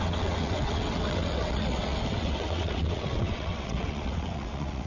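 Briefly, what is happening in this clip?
KiHa 40 diesel railcar rolling slowly along a station platform and coming to a stop, its diesel engine rumbling steadily.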